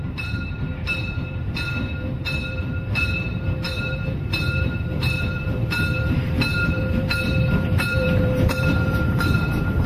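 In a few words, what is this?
locomotive bell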